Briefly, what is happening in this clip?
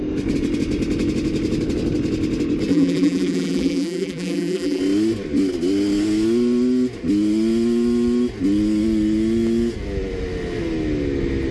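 Maico 660 two-stroke single-cylinder dirt bike engine under load, its pitch climbing and dropping again and again as the rider accelerates and shifts through the gears, with wind rushing over the microphone.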